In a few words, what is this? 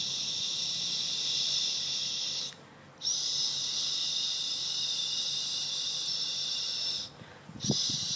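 hiss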